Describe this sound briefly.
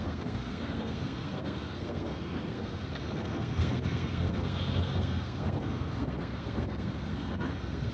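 Busy city street ambience: car traffic running by, passers-by talking, and wind buffeting the microphone.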